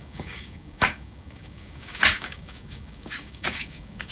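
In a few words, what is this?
playing cards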